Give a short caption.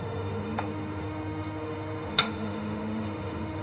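Soybean nuggets deep-frying in hot mustard oil in an iron kadhai: a steady faint sizzle with scattered crackles.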